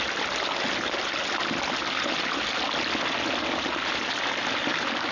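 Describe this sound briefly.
Chicken wings deep-frying in hot oil in cast-iron Dutch ovens.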